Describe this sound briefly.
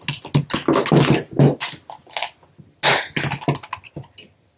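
Irregular clicks, taps and plastic rustling as a clear plastic cash-envelope binder is handled and slid across a table.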